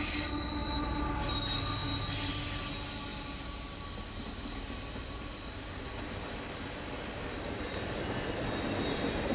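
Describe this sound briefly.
GE diesel freight locomotives run past at close range.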